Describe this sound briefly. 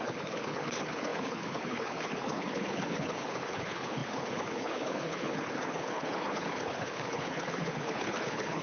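A gauge 1 live-steam model of a North Eastern Railway R1 4-4-0 locomotive running with its coaches on the track: a steady rushing rattle of wheels on rail and exhaust steam.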